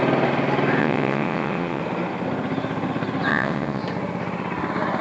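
An engine idling steadily with an even, rapid pulse, with faint voices in the background.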